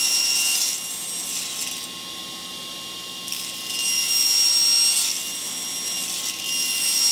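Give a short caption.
Table saw running steadily, its blade cutting diamond pieces from a 3/16-inch hardwood strip on a 30-degree miter-gauge jig.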